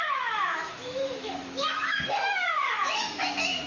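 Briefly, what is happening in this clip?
Children's excited, wordless voices.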